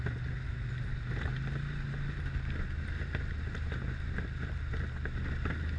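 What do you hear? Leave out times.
Side-by-side UTV engine running steadily at low speed over a rough dirt track, its pitch shifting up and down a little, with scattered knocks and rattles from bumps.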